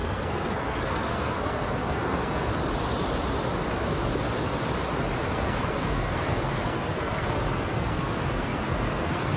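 Muddy river water rushing over rocky rapids: a steady, unbroken rush of white water.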